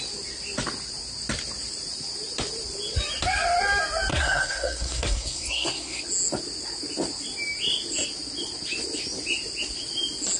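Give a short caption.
Insects droning steadily in a high, even tone.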